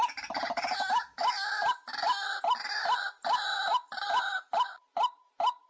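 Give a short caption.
White-breasted waterhen calls from a bird-lure recording.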